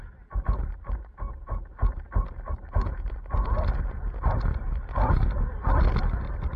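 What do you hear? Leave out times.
Sound picked up by a camera riding on an RC car rolling slowly over a concrete driveway: a low rumble with rapid, irregular knocks and rattles, and a high whine that pulses on and off.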